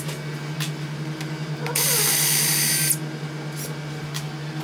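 Battery-powered surgical drill-driver running in short bursts as it backs the fixation pins out of the cutting block on a plastic sawbone tibia: one burst stops just at the start, another runs for about a second from about two seconds in, with a few light clicks between.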